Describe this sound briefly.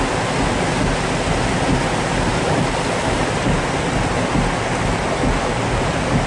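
Heavy rain and rushing floodwater in a downpour: a steady, dense noise with a low rumble.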